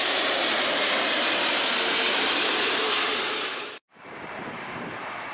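Jet aircraft engine noise, a broad rushing sound with a faint steady hum, fading in and then cutting off abruptly about four seconds in. After that, quieter steady outdoor background noise.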